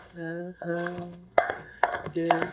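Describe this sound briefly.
Chef's knife chopping fast on a wooden cutting board.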